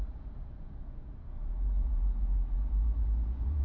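Low rumble, swelling about two seconds in and again near the end.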